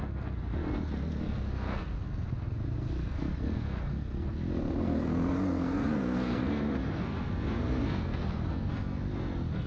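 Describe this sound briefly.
Off-road motorcycle engine running hard, its pitch rising and falling as the rider accelerates, eases off and shifts along a dirt trail, heard from a helmet camera.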